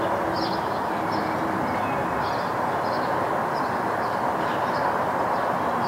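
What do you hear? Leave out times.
Summer room ambience: a steady low rumble of background noise with birds outside giving short, high chirps throughout.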